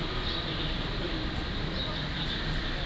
蔬菜公園, Nangan Township - Morning in the park
Morning in the park, Birds singing, Traffic Sound, Vegetables are grown throughout the park
連江縣, 福建省 (Fujian), Mainland - Taiwan Border, 15 October 2014, 06:36